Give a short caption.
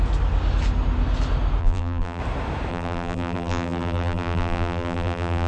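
Heavy diesel truck engine running steadily, with scattered metal clanks, knocks and short squeals.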